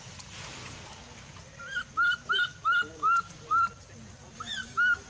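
Newborn macaque crying: a string of about eight short, high, arched calls, a quick run of five starting about halfway through and a few more near the end.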